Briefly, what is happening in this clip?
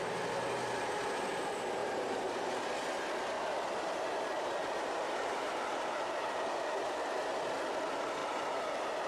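Diesel-hauled freight train of open coal wagons passing close by.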